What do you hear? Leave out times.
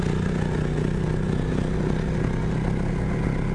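Mud ATV engine running under way, heard from on board, its pitch rising and falling as the throttle changes.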